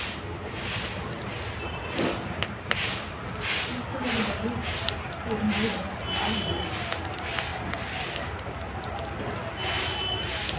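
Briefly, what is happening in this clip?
Palm squirrel chewing wheat grains close to the microphone.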